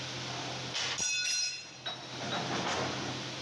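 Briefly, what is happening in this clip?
Steady machine hum in a metalworking shop, with scraping and shuffling as a heavy steel truck chassis rail is handled.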